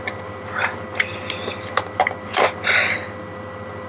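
Glued package being torn open by hand: crinkling and rustling of the packaging with scattered sharp snaps, the loudest about two and a half seconds in, as the glued seal is forced apart.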